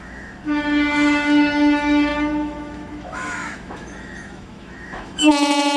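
Horn of an Indian electric multiple-unit local train sounding two steady, single-pitched blasts: one lasting about two seconds starting near the beginning, and a louder one starting near the end. This is the departure signal of a train standing at a platform. A crow caws between the two blasts.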